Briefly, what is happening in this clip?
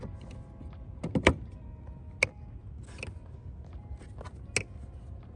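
Plastic clips of an LED snorkel light housing clicking and snapping as the housing is pressed and worked into a car's plastic grille: sharp clicks scattered throughout, a handful of them louder.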